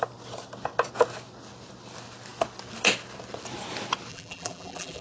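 Scattered light clicks and taps from handling small computer parts and packaging, about ten in all, with one sharper click about three seconds in.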